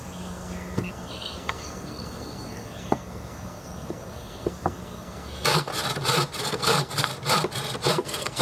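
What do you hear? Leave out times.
Small hand saw cutting into a green, freshly pruned branch.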